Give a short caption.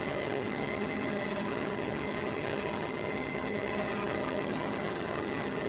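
Cars of a long intermodal freight train rolling steadily past: steel wheels on rail, with a steady squeal from the wheels and a few short clicks.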